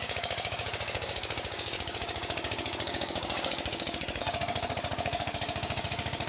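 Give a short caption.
An engine running steadily with a rapid, even pulse throughout.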